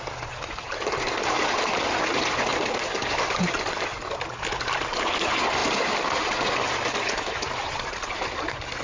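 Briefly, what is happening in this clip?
A crowd of koi thrashing at the water surface while feeding: a dense, continuous splashing full of many small clicks and slurps.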